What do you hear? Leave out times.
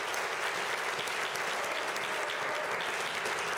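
Audience applauding: many hands clapping steadily at an even level.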